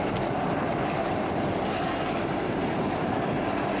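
Steady wind noise on the microphone over water washing, with the low, steady rumble of a large container ship moving past close by.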